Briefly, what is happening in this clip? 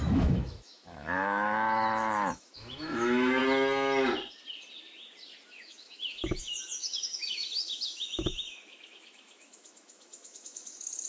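Cattle mooing.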